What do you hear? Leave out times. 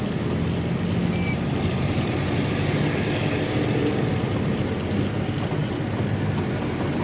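Truck engine running steadily while driving, heard from inside the cab over road noise.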